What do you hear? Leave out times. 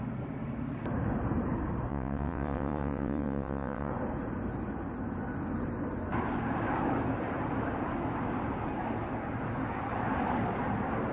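IAR 330 Puma military helicopters flying past: the steady noise of rotors and turbine engines, changing abruptly a few times.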